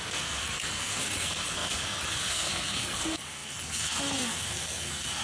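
Noodles and vegetables sizzling as they are stir-fried in a steel pan over a fire, with a steady frying hiss. A couple of sharp clicks come from the utensil against the pan.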